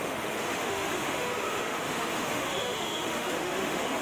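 Heavy rain falling in a steady, even rush.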